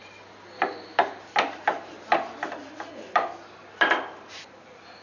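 Roti dough being rolled out on a round wooden board, with a rolling pin knocking against the wood: about nine sharp, uneven knocks over some three seconds, then they stop.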